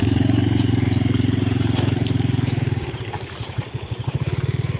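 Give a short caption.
Small motorcycle engine running with a low, pulsing exhaust note, revving up and easing off a few times.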